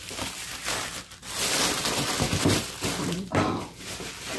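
Clear plastic wrapping crinkling and rustling as it is pulled off a large cardboard box, with several sharper crackles.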